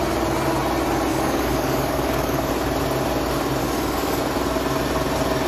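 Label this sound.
paint spray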